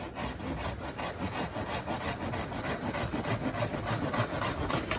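Hand pruning saw cutting through a cacao branch in quick, even back-and-forth strokes, several a second.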